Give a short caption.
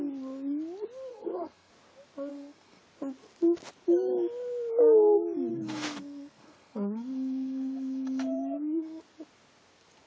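A dog "talking": drawn-out, pitch-bending moans and yowls in several bouts, sliding up and down in pitch.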